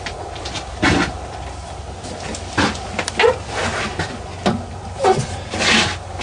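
Knocks and clunks of a square wooden blank being seated between centers on a wood lathe, with the tailstock handwheel cranked up to hold it; a sharp knock right at the start is the loudest, followed by about half a dozen softer, irregular clunks. A faint steady low hum lies underneath.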